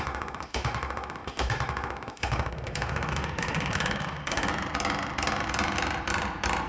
Sound effects > Other
Twang noise made with ruler on desk with added reverb.